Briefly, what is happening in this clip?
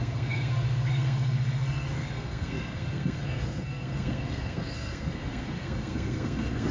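Metra diesel commuter train at a station platform.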